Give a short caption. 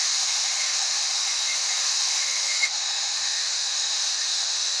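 Large sawmill band saw running and ripping a wooden plank: a steady high hiss of the blade in the wood over a constant high tone.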